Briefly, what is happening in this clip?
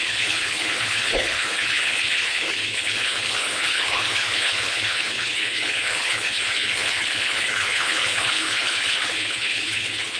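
Chicken pieces frying in hot oil in a pan, a steady sizzle, with a few scattered clicks and knocks of tongs against the pan.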